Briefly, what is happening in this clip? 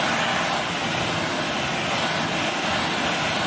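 Oxy-fuel torch flame blowing with a steady hissing rush as it heats the tang of a steel knife blade.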